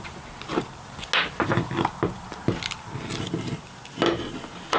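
Metal hard drive case parts clicking and knocking as the pried-open cover is lifted off and the pieces are handled and set down on a wooden workbench: a scattered series of short knocks, two of them sharper.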